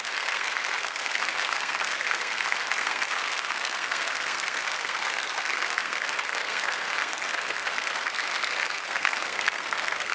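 A large crowd applauding steadily, a dense even clapping of many hands that holds at the same level throughout.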